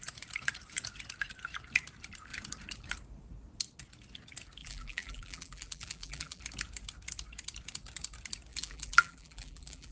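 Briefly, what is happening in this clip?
Wire whisk beating raw eggs in a glass bowl: rapid clicking of the wires against the glass with wet sloshing, in several bursts separated by short pauses, with a few sharper knocks of the whisk on the bowl.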